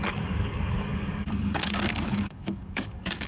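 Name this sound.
water bottle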